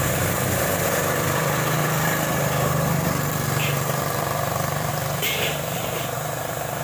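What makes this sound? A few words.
gas burner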